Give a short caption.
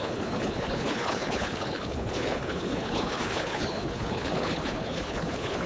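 Steady rush of river water moving along a rocky bank, close to the microphone.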